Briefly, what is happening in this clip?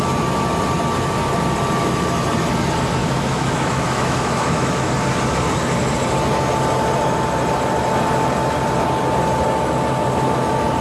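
Helicopter turbine and rotor running steadily, loud from inside the cabin: a dense low drone with a steady high whine.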